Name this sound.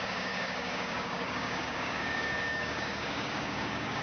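diesel generator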